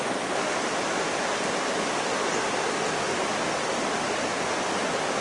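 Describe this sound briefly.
Shallow stream running steadily over rocks, a constant even sound of flowing water.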